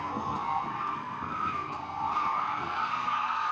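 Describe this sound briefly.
Car tyres squealing in long, wavering drifts, with engines revving underneath.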